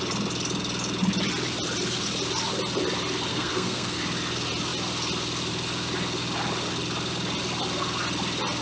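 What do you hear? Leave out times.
Single-cylinder diesel engine running steadily, driving a corn husker-sheller, with the clatter of husked ears being shelled inside the drum.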